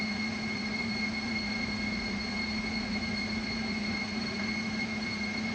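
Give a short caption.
Electric stand mixer beating cake batter.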